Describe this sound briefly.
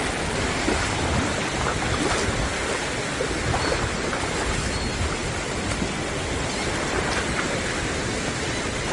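Small, gentle waves of the Gulf of Mexico washing up onto the sand.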